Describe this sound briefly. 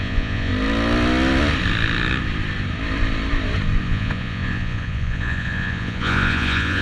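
Dirt bike engine under way, rising in pitch again and again as the throttle is opened and falling back between, as the rider accelerates and slows along a rough track.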